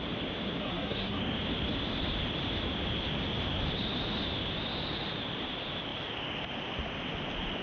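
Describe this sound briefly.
Upper Gauley River whitewater rapids rushing loudly around a kayak, heard from the boat.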